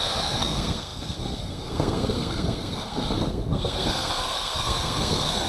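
Small toy quadcopter's motors and propellers buzzing as it comes in to land, with wind rumbling on the microphone.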